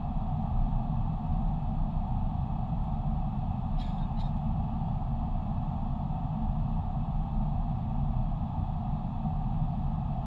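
Steady airflow and engine noise inside an airliner cockpit during the descent, with two brief clicks about three and a half seconds in.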